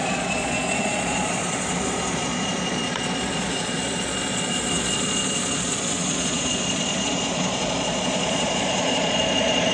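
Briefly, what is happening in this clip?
SoundTraxx Tsunami sound decoder in an N scale Athearn F59PHI diesel model, playing locomotive sounds through its small speaker.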